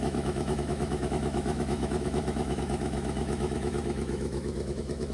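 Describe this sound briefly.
Drag-racing motorcycle engine idling loudly with an even, pulsing beat.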